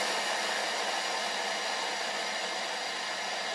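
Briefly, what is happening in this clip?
Thermomix blending chocolate pieces at high speed to grind them down: a loud, steady whirring grind.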